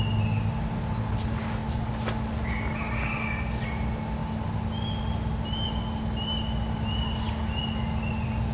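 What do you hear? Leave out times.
Bulbuls calling, a caged decoy bird and a territorial wild one.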